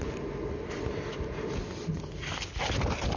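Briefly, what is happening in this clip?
Handling noise: a few short rustles and knocks from a phone and a plastic-covered sheet being moved.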